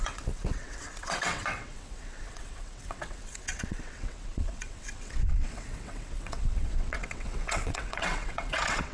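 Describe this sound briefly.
Metal hand tools clicking and clinking against motorcycle fork parts as a fork pinch bolt is tightened, with several dull, heavy thumps.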